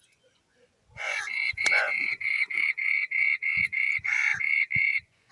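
An animal calling: a run of about a dozen short, evenly spaced calls, roughly three a second, starting a little over half a second in and stopping shortly before the end.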